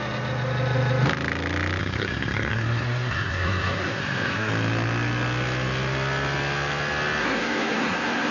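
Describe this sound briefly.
Yamaha Ténéré 700's parallel-twin engine, fitted with a Dynojet airbox lid, doing full-throttle pulls on a chassis dynamometer. The engine note climbs repeatedly, breaking off and dropping back several times.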